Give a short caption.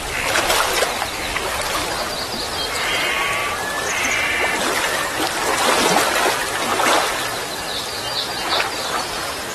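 Birds calling over a quiet outdoor background.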